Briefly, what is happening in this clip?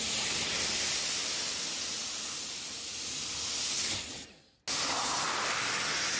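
Electric pressure washer rinsing a car: the motor and pump hum steadily under the spray of the water jet.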